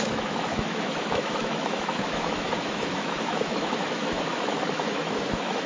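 Creek water running steadily over rocks, a continuous rushing hiss.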